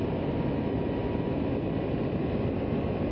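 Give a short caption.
Can-Am Renegade 800R ATV's V-twin engine running at road speed under a steady rush of wind and road noise.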